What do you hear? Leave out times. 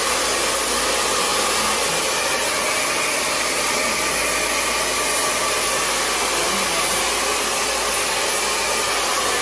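Handheld hair dryer running steadily, blowing air onto the hair.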